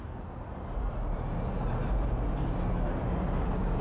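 Car engine running, a steady low sound with a faint hum that comes in about one and a half seconds in.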